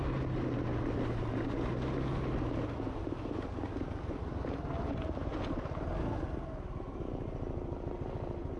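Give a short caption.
Yamaha Fascino scooter's engine running while being ridden, its note shifting up and down with the throttle, with wind noise on the microphone.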